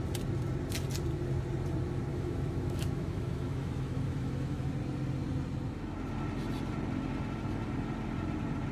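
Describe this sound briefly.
A steady low machine hum.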